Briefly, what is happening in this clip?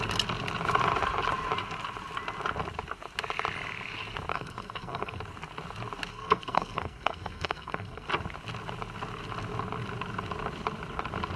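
A bicycle being ridden on a paved path, its tyres and frame rattling, with irregular clicks and knocks from the bike throughout.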